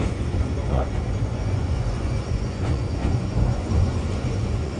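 Great Orme Tramway's cable-hauled tramcar running along its track, heard from on board: a steady low rumble of wheels on rails.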